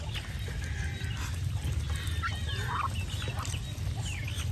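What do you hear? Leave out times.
Flock of domestic geese feeding among Muscovy ducks.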